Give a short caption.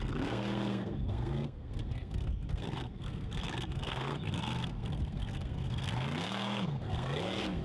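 Formula Offroad buggy's engine revving hard and dropping back again and again as the car claws up a steep dirt hill climb.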